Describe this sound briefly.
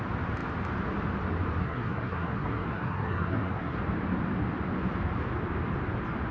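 Steady distant vehicle rumble and hiss, even in level.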